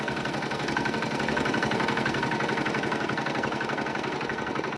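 Engine of a heavy logging machine running steadily with an even throb. It grows a little louder over the first couple of seconds, then cuts off suddenly near the end.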